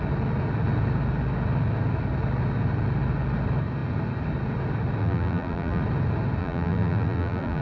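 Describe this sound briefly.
Harsh noise from a chain of effects pedals: a loud, dense wall of distorted noise with a heavy low drone underneath. It holds steady.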